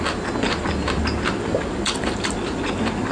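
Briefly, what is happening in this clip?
A person chewing and eating rice and omelette by hand.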